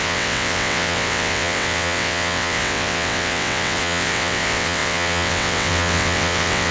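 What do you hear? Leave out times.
Heavy rain pouring steadily in a thunderstorm.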